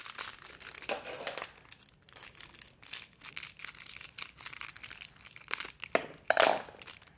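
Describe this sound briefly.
Wrapper layers and packets of an L.O.L. Surprise toy ball crinkling and tearing as they are peeled off by hand.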